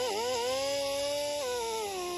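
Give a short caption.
Die grinder with a Scotch-Brite abrasive wheel working the edges of a carbon-fibre chassis plate: a whine that keeps rising and falling in pitch as the wheel bears on the edge.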